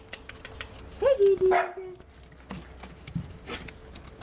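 Dachshund puppies whining and yelping. A loud high cry about a second in rises and then holds one pitch briefly, with a second cry on top of it, and short clicks and rustles of the pups moving on newspaper throughout.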